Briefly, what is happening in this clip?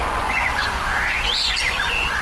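Brown-eared bulbul calling.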